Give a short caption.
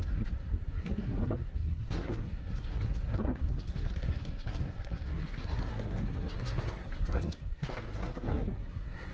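Wind buffeting the microphone of a camera on a mountain bike descending a dirt trail at speed. The tyres roll over dirt and stones, and the Canyon Torque full-suspension bike knocks and rattles over bumps again and again.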